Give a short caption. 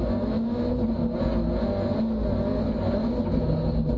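Ford Fiesta rally car's engine heard from inside the cabin, revving hard and rising and falling in pitch many times as the car is driven through gear changes, braking and acceleration, over constant road noise.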